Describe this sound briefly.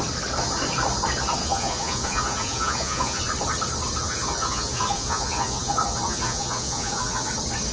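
A man urinating into a plastic jug.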